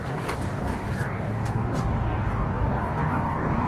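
Steady outdoor background noise with a low rumble, rising slightly, and a faint tap about half a second in.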